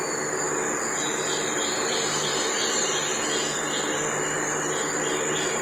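Insects chirping in a steady rhythm of about three pulses a second, over a constant high-pitched whine and a low steady hum.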